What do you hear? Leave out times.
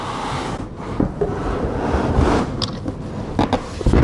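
Cardboard shipping box being unpacked by hand.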